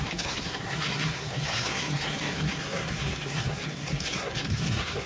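Steady road noise inside a moving car in the rain: tyres hissing on the wet pavement over a low, even engine and road hum.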